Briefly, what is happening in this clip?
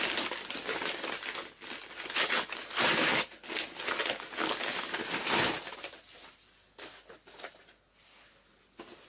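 Paper packaging crinkling and rustling as a wrapped parcel is handled.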